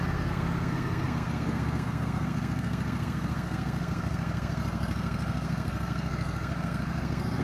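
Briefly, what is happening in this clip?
Wood-Mizer LX150 sawmill's engine running steadily, driving the band blade through a red pine log, its pitch sagging slightly and recovering a few times.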